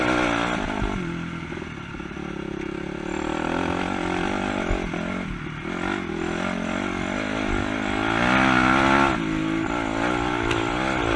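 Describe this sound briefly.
Honda CRF250 single-cylinder four-stroke dirt bike engine running under way on a trail.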